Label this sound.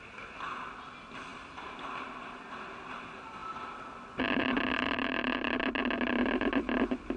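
handling noise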